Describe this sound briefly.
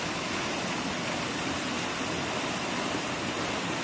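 Whitewater rushing and splashing over a rocky stream cascade: a steady, unbroken rush of falling water.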